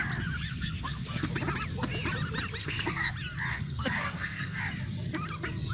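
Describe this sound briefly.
A flock of Khaki Campbell ducks calling.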